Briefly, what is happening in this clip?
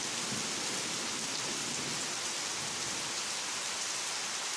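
Heavy summer rain falling steadily on trees, leaves and ground, a continuous hiss.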